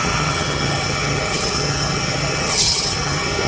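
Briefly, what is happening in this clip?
Electric hair clippers buzzing steadily as they cut hair over a comb.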